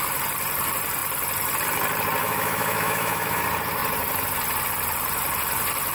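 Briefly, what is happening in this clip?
Piper Super Cub's piston engine and propeller running in flight, heard from outside the airframe with heavy wind rush. The engine note swells and sags in pitch a few times.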